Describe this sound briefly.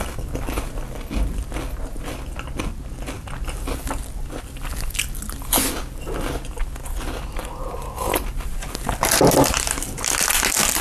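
A person chewing a crunchy snack close to the microphone, with irregular crunches.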